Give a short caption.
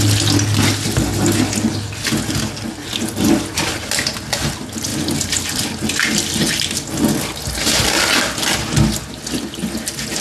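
Kitchen tap running a thin stream of water onto lettuce in a plastic colander in a stainless steel sink, with irregular splashing and the wet rustle of leaves being rubbed and turned under the water.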